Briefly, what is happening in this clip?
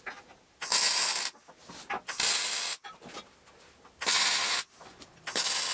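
MIG welder laying a series of short tack welds on steel tube.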